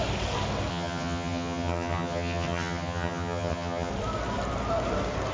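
Beef and pork slices sizzling on a stainless-steel tabletop barbecue grill: a steady, even hiss. A sharp metal clink about two and a half seconds in, from the steel tongs touching the grill.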